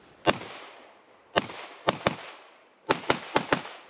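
Pistol shots fired in quick succession during a practical-shooting stage: a single shot about half a second in, then pairs and a fast string of four near the end, eight in all, each with a short echo.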